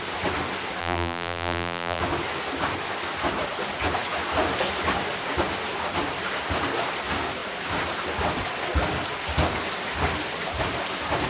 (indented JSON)
{
  "title": "Le Val, France - Moulin à huile",
  "date": "2016-12-07 09:30:00",
  "description": "la roue du moulin à huile a été commandée le 18 septembre 1720 au sieur Buffe\nla roue était actionnée par un canal conduisant les eaux de la source des Trege\nThe wheel of the oil mill was ordered on 18 September 1720 to Sieur Buffe\nThe wheel was operated by a canal leading the waters of the Trege source",
  "latitude": "43.44",
  "longitude": "6.07",
  "altitude": "240",
  "timezone": "GMT+1"
}